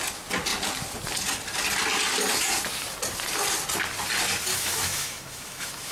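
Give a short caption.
Clicks, knocks and clatter of gear being handled on a kayak.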